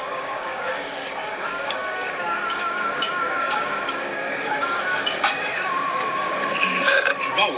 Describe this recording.
This is recorded from a Korean restaurant in Hartford, CT, USA. There are some Chinese students having dinner here. They are discussing about their vacation plan and college situation while enjoying their food. This is recorded by iPhone 12. The sound of students is very cleared.